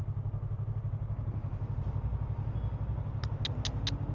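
Yamaha R3 parallel-twin motorcycle engine running at low revs with a steady, even pulse as the bike rolls slowly. About three and a half seconds in come four quick, sharp clicks.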